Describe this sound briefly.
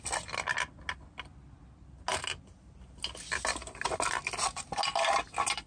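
Metal tactical pen stabbing into an empty, newspaper-wrapped aerosol can.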